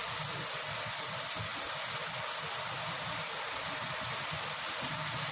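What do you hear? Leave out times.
Potato slices deep-frying in hot oil: a steady sizzle of bubbling oil, with a few brief clicks. The bubbling means the slices are still giving off moisture and are not yet crisp.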